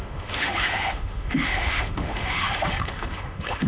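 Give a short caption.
Wind buffeting the microphone and water lapping at a kayak hull.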